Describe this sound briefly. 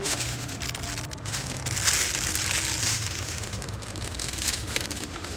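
Clear plastic bag around a drink cup crinkling and rustling close to the microphone.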